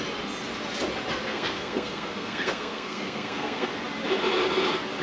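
Shinano Railway 115-series electric train running, heard from inside the carriage: a steady rumble of running noise with wheels clicking over rail joints now and then. It grows louder for a moment a little after four seconds in.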